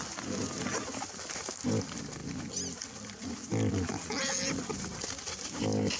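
Wild boar grunting in deep, short bursts, with one shrill squeal about four and a half seconds in, as the sounder squabbles while rooting for food.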